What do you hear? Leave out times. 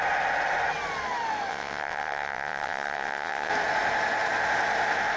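Sound unit in an RC Tatra 130 model truck playing a simulated air-cooled diesel V8 with howling cooling fans. The engine note steps up and down several times as the truck is driven.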